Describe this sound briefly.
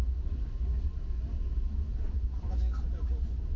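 Cabin of an ITX-MAUM electric multiple-unit train running at about 126 km/h: a steady deep rumble of wheels on rail and car body.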